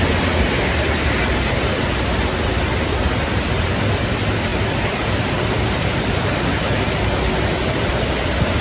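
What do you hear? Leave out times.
Steady rain falling on leafy trees in a spring thundershower, an even hiss.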